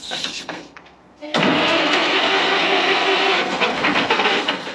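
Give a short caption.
1927 White dump truck's old flathead engine being started after sitting for years: several starting attempts that run briefly and die away.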